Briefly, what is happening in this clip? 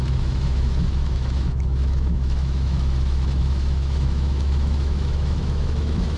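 Ford Focus 1.6 petrol four-cylinder engine running steadily while the car is driven, over a steady hiss of tyre and road noise.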